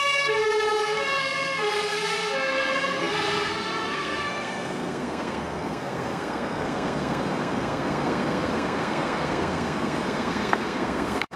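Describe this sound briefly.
German ambulance two-tone siren (Martinshorn).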